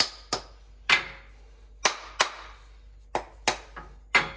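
Hammer blows driving a walnut wedge into the slot of a hammer handle, wedging the steel head tight on its wooden handle. There are about nine sharp strikes, often in quick pairs, each with a short ring.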